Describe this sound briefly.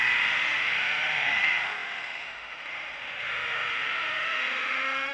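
A pair of McCulloch 5.3 ci two-stroke chainsaw engines driving a vintage kart at racing speed, the pitch climbing steadily along each straight and dropping sharply when the throttle comes off for a corner, again and again.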